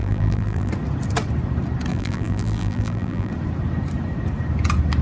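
A few faint, scattered clicks and scrapes as the end of a cardboard mailing tube is cut and pried open, over a steady low rumble.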